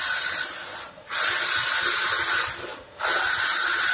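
Roland SP-540V VersaCAMM eco-solvent printer/cutter printing alignment marks: a steady whirring hiss with a faint whine, in runs of about two seconds that stop briefly about a second in and again near three seconds, as the print-head carriage makes its passes.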